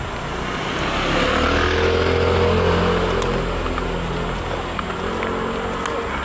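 A motorbike passing by, its engine swelling to loudest about one to two seconds in, with its note falling in pitch as it goes past, then fading away.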